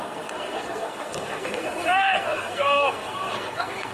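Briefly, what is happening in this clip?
Players' shouts on a football pitch over steady outdoor background noise.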